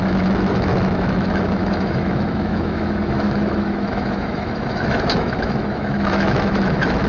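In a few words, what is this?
car engine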